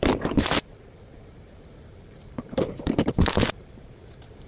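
Plastic model-kit parts runners and their packaging being handled: crinkling and light plastic clicks in two short bursts, the second about three seconds in.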